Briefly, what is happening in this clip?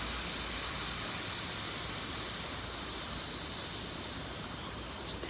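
A woman breathing out slowly on a long, steady 'sss' hiss in a calming belly-breathing exercise.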